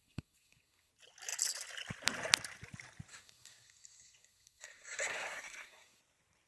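A hooked peacock bass thrashing and splashing at the water's surface beside an aluminium boat, in two bursts a few seconds apart. A couple of sharp knocks come before the splashing.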